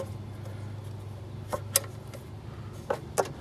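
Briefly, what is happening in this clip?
Scattered small metal clicks and clinks of a hand tool and hose clamps as hose clamps are loosened on an engine, over a low steady hum.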